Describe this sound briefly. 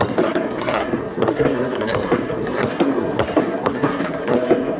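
Aerial fireworks going off.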